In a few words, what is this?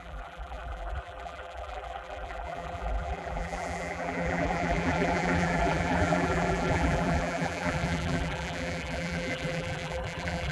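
passenger train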